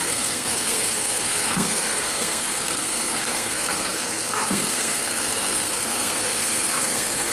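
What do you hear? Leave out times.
Rice frying in a pan, sizzling steadily, while a metal spoon stirs it and scrapes and clinks against the pan.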